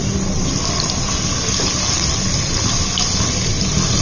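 Chopped ginger and garlic sizzling steadily in hot cooking oil in a karahi, with a single light tick about three seconds in.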